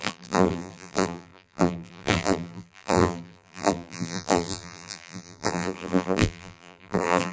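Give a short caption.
Splitting axe striking and cracking firewood rounds on a chopping block, mixed with a steel shovel scraping and knocking on the pickup's bed.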